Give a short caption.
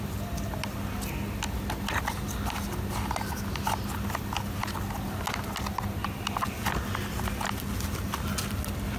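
Plastic parts of a take-apart toy excavator clicking and knocking as they are handled and screwed together with plastic screws and a plastic toy screwdriver: irregular sharp clicks.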